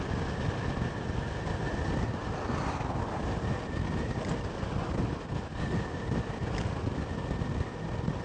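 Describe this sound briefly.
Electric moped's motor whining and rising slowly in pitch as it speeds up toward top speed, under a heavy rumble of wind and road noise on the microphone.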